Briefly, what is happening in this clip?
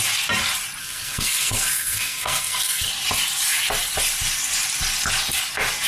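Garlic and chili sizzling in hot oil in a nonstick wok, stirred and scraped by a wooden spatula with frequent sharp clicks.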